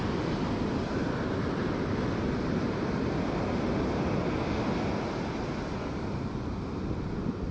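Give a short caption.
Ocean surf breaking steadily on a sandy beach, with wind on the microphone.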